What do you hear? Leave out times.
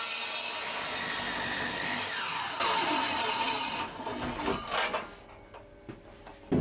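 Knocks and thuds of a heavy oak beam being shifted on a workbench, with stretches of steady hiss.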